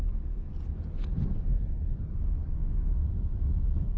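Steady low rumble of a car driving on a rough unpaved road, heard from inside the cabin, with a few faint ticks about half a second in.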